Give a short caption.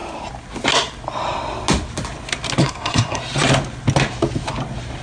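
Handling noise from a phone being moved around a desk: irregular clicks and knocks.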